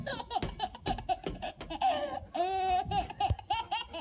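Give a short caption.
Baby laughing in quick repeated bursts.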